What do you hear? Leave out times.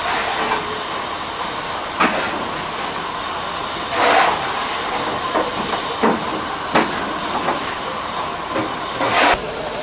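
Steady steam hiss from a standing steam locomotive, with a few short sharp clicks and knocks scattered through it.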